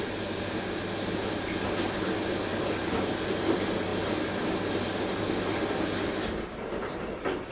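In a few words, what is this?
washing machine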